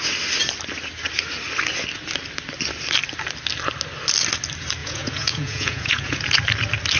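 Close-up eating by hand: chewing with wet mouth clicks and smacks over mouthfuls of rice and chicken curry. The clicks are sparse at first and come thicker and sharper from about three and a half seconds in.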